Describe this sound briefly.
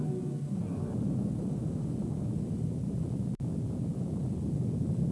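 Deep, continuous rumbling roar of a hydrogen bomb explosion.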